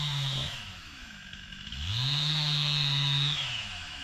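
A small motor running at high revs that drops back to a low idle about a second in, then revs up again about two seconds in, holds steady for over a second and falls away again near the end.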